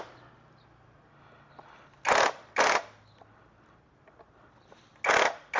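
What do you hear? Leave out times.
Hammer striking a hand impact driver (obeng ketok) to drive home the crankcase screws of a Yamaha Crypton engine.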